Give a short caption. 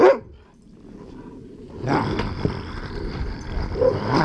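Dogs barking and growling in play.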